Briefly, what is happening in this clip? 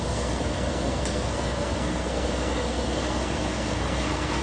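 Heavy diesel paving machinery running steadily.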